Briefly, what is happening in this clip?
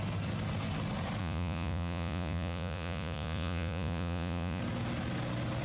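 Isuzu Giga FVZ truck's diesel engine running steadily under way, heard from inside the cab with road noise.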